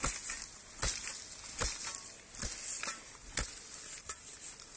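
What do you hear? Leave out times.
Steel spade chopping repeatedly into a lifted clump of soil and matted grass roots.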